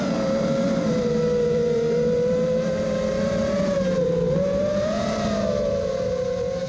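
Electric motors and propellers of a self-built FPV freestyle quadcopter whining in flight, heard from the onboard camera. The pitch drifts with throttle, dipping about halfway through and rising again.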